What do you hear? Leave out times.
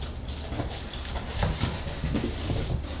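Cardboard boxes being handled: flaps and packages rustling and bumping, with scattered light knocks.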